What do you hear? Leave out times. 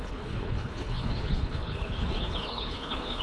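Gusty low rumble of wind on the microphone while riding an e-bike.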